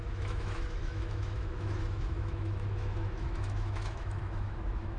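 Steady low rumble and hiss of riding noise on a bicycle, wind on the microphone and tyres on the road, with a few brief light rattles.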